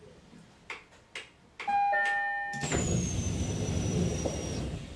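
Door-closing chime on an SR1 series electric train: a two-note chime of about a second, then the sliding passenger doors running shut with a rush of noise and a high whine that slides down in pitch, lasting about two seconds.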